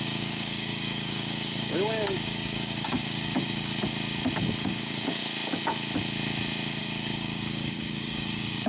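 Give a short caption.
Portable gasoline hydraulic power unit running steadily while it drives a hydraulic rescue ram rolling a car's dash.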